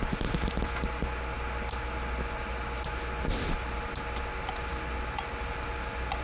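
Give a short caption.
Computer mouse clicking while a map view is dragged and tilted.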